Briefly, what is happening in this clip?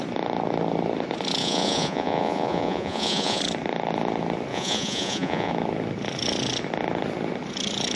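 A young cat purring steadily while being stroked.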